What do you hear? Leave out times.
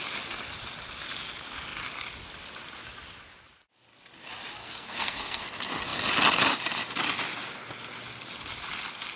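Skis carving and scraping on hard-packed snow through giant slalom turns.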